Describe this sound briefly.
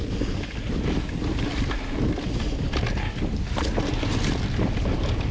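Wind rushing over the microphone of a mountain bike rider going downhill, with steady tyre rumble on a dirt track and scattered knocks and rattles from the bike over bumps.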